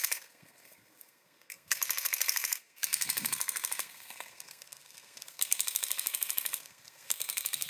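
Airsoft electric rifles (AEGs) firing five full-auto bursts, each a rapid chatter of shots lasting under a second to about a second, with short pauses between.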